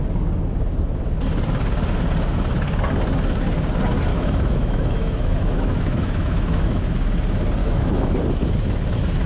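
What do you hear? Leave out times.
Rescue helicopter hovering near a ship: a steady, loud rotor and engine thrum that runs on without a break.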